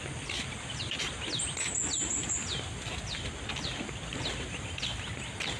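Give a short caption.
Songbirds calling.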